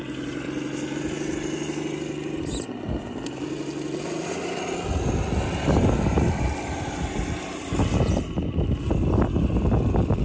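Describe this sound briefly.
SCX10 RC rock crawler's electric drivetrain whining as it creeps over rocks, its pitch shifting with the throttle.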